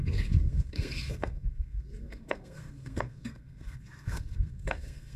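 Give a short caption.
Kitchen knife slicing a red onion on a plastic cutting board.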